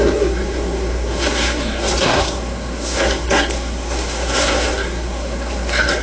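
Containers and jars knocking and clinking as someone rummages through an open refrigerator. There are a few short knocks, with one sharper knock about two seconds in.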